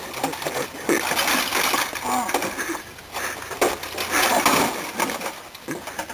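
An old wood-cabinet CRT television being heaved and thrown onto the ground: a series of heavy knocks and cracking thuds, the loudest two about three and a half and four and a half seconds in.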